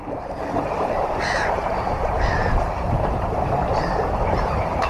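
Steady wind noise on the microphone and water rushing past a sailing yacht under way, with a single sharp click near the end.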